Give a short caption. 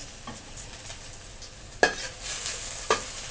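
Chopped garlic going into hot oil in a pan.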